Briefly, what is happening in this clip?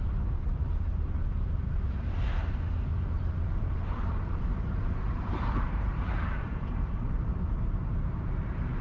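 A car driving along a town street: a steady low rumble of engine and road noise.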